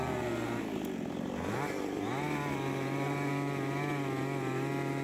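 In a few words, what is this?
chainsaw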